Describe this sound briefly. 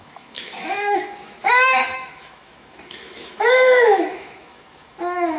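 Infant babbling and fussing.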